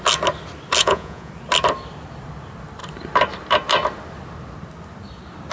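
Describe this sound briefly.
Socket ratchet clicking in short back-and-forth strokes as a nut is run down on the freshly refitted carburetor of a Honda HR215 lawnmower.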